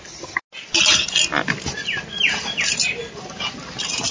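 Hands squeezing and working crumbly flour dough in a steel bowl, with a short rustling burst about a second in. A bird chirps a few quick falling notes in the background.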